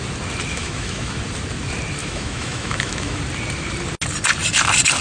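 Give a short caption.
Cleaver scraping the scales off a large fish.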